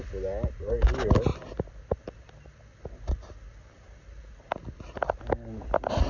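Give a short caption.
Rumble and scattered knocks from a phone being handled close to its microphone.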